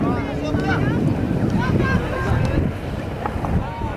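Wind buffeting the microphone with a steady low rumble. Faint short calls rise and fall over it.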